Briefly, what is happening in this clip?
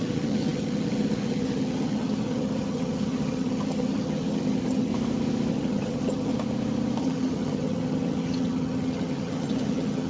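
A fishing boat's engine running at a steady speed: a constant, unchanging drone.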